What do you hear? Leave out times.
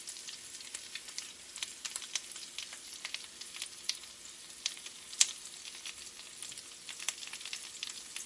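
Baked chicken leg quarters sizzling in their hot pan juices: a steady crackle of small pops and spatters, with a few sharper pops spread through, over a faint steady hum.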